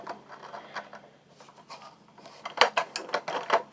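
Light taps, knocks and scrapes as small wooden toy car parts are handled and wood shavings are brushed across a wooden drill-press table, with no motor running. The loudest knocks come in a cluster about three seconds in.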